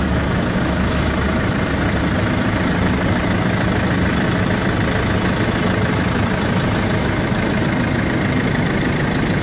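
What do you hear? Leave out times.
Chevrolet Captiva's 2.0-litre four-cylinder turbo diesel idling steadily.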